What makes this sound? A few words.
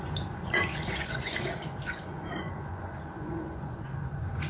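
pouring liquid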